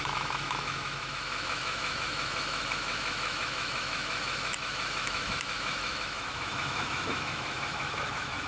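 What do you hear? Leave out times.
A 2008 Ford service truck's engine idling steadily.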